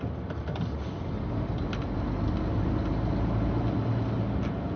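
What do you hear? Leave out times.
Heavy truck's diesel engine pulling steadily on the road, heard from the cab.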